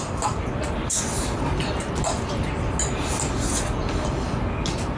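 Metal forks clinking and scraping on ceramic plates and a bowl while eating: a handful of short, irregular taps, the loudest right at the start and about a second in.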